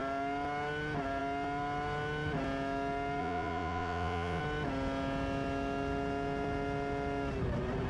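2003 Sauber Formula 1 car's 3-litre V10 (Petronas-badged Ferrari) at full throttle, heard onboard. Its pitch climbs slowly in each gear and drops sharply at three quick upshifts, then falls and goes ragged near the end as the driver lifts off for the next corner.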